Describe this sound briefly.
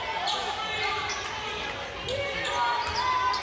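Basketball being dribbled on a hardwood gym floor during play, a run of sharp bounces, with spectators talking and calling out in a large, echoing gym.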